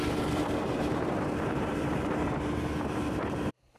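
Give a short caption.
Boat's outboard motor running steadily at cruising speed, with wind and water rushing past the hull.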